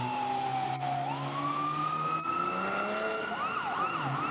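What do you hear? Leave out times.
Fire engine siren on a Calgary Fire Department pumper responding with lights and siren: a wail that falls slowly, rises again.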